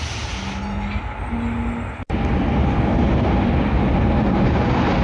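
A train's rumble in an underground station as it comes through the tunnel, growing steadily louder. Before a cut about two seconds in, there is a quieter low rumble with a faint hum.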